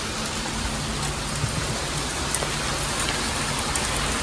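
Steady rain falling on a catamaran's deck, with a few sharper ticks of single drops.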